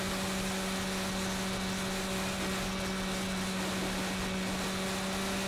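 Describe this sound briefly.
Brushless electric motor and propeller of a Skywalker X5 flying wing running in flight, heard through its onboard camera over steady wind rush.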